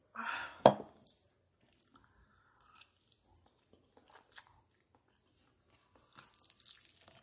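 Mouth sounds of someone eating spaghetti: a sharp knock about half a second in, then soft wet chewing and slurping with small clicks, and a denser burst of slurping and chewing near the end.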